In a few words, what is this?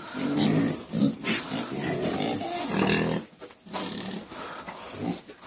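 pig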